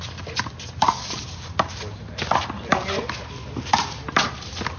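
A one-wall handball rally: a small rubber ball slapped by hand and smacking off the wall and court, about eight sharp hits at irregular intervals of half a second to a second.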